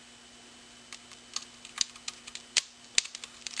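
Scattered light clicks and taps of small screws and plastic parts being handled in a plastic parts tray on a workbench, about seven sharp ticks spread irregularly, over a steady low hum.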